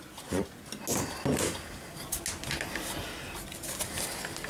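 Handling noise from a router and its plastic speed-control box being picked up, moved and set down on a workbench: a cluster of sharp clicks and knocks from about one to one and a half seconds in, then a few lighter clicks. The router is not running.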